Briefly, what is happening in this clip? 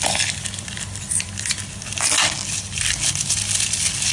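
Slime being worked by hand.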